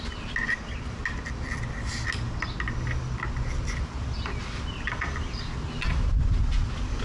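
Light scattered clicks and taps of hands working the toothed timing belt around the outboard's cam pulley, with a heavier bump about five and a half seconds in. Faint chirping, insects or birds, sounds outdoors.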